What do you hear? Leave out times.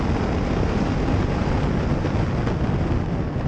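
Onboard sound of a pure stock race car at racing speed: its engine running hard, loud and steady, with the engines of the closely following and leading race cars mixed in.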